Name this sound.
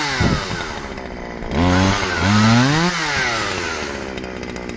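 chainsaw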